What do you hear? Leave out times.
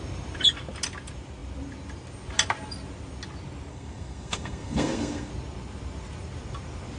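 Scattered sharp clicks and knocks of a hand-operated steel lever tool and hard pangi (kepayang) seed shells as a seed is set in the holder and the lever is worked.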